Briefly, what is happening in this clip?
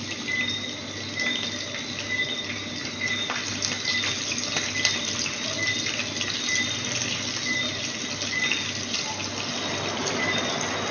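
Chicken wings frying in hot oil in a frying pan.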